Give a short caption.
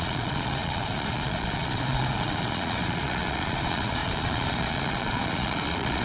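Kola Rubin combine harvester running while it harvests wheat: a steady engine drone with its machinery.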